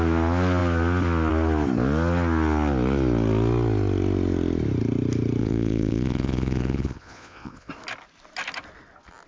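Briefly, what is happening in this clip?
Honda CRF dirt bike's single-cylinder four-stroke engine revving, its pitch rising and falling repeatedly with the throttle.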